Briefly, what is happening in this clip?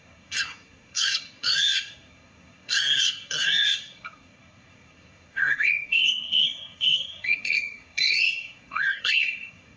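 Albino pearl cockatiel chattering in short runs of chirps and whistled notes, about eight bursts of a few notes each with pauses between.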